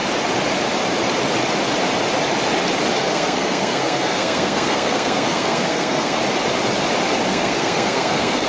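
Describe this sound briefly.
Shallow river rushing steadily over rocks and small rapids.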